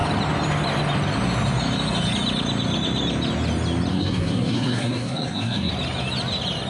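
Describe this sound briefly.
Large flock of tordos (blackbirds) gathering at an evening roost, a dense, continuous chatter of many overlapping chirps and squeaky calls. Road traffic runs underneath.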